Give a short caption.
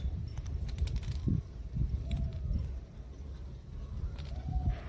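Scattered light clicks and small rattles from a cat toy, a thread spool on a string, being handled and dropped on stone paving.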